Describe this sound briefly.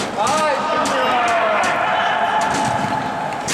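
Futsal ball being kicked and bouncing on a hard indoor court, a run of sharp thuds that echo in the hall. Voices shout over it in two longer stretches, about a fifth and half way through.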